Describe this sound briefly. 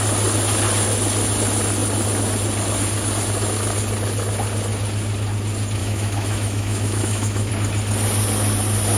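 Whole-tree chipper's diesel engine running hard with a steady deep hum while whole trees are fed into it and chipped, adding a dense noisy grinding over the hum.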